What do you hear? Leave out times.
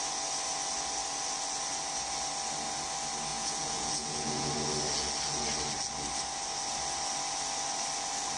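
Starq W3 1800W electric pressure washer running steadily with a high motor whine, its water jet hissing as it blasts fungus off ceramic floor tiles.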